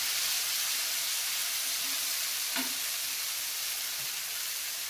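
Ragi dosa batter sizzling steadily on a hot, oiled nonstick tawa. There is one short tap a little under three seconds in.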